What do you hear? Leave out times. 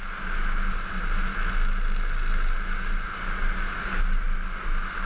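Drift trike coasting fast downhill on asphalt: a steady rolling roar from its wheels on the road, mixed with wind rushing over the microphone.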